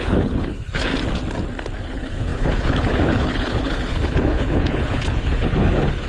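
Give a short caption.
Wind rushing over the camera microphone and tyres rolling over a dry dirt trail as a Commencal Meta mountain bike descends at speed.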